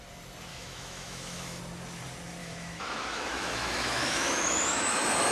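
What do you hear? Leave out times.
A motor vehicle passing close by.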